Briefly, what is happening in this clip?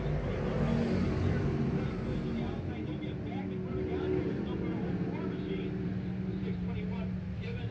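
A field of sportsman modified dirt-track race cars running laps at racing speed, their V8 engines droning steadily and swelling a little as cars go by. Indistinct voices carry over the engines.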